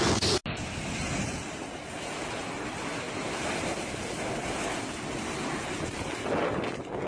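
Strong wind blowing hard across the microphone, steady and noisy, after a sudden cut about half a second in.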